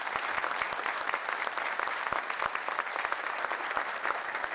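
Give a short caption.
Audience applauding.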